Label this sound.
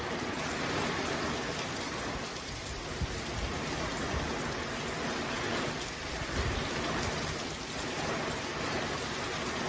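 rain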